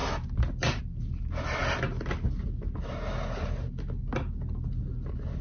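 Leather lace being drawn through the leather loops of a baseball glove web with a metal lacing needle: a few rubbing, rustling strokes of leather sliding on leather, with one sharp click about a second in.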